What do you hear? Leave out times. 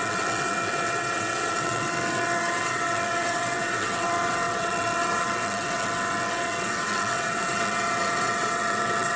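Pulverizer machine running, its electric motor and grinding chamber making a loud, steady mechanical noise with several steady whining tones.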